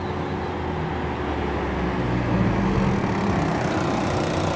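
Low, steady hum of a car engine running at idle, with outdoor road noise.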